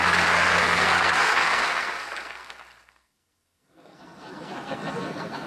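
Studio audience applauding. The applause fades out to a moment of dead silence about three seconds in, then comes back quieter.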